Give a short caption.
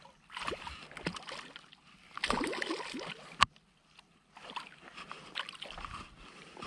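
A hooked tilapia splashing and sloshing at the water's surface in irregular bursts as it is reeled in on a spinning reel.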